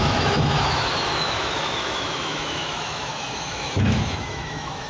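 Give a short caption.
Corded drill with a hole saw cutting through plywood, a rough grinding noise under the motor's whine.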